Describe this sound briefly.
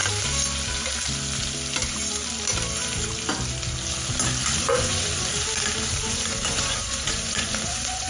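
Chopped green chillies sizzling in hot oil with cumin seeds in a stainless steel kadai, stirred with a metal ladle that clicks and scrapes against the pan.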